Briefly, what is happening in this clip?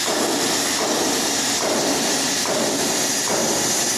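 Plasma cutter torch hissing steadily.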